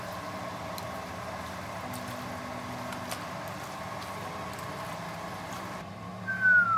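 A steady mechanical hum, with a few faint clicks of metal tongs against the pot. Near the end a single loud tone falls in pitch for about a second.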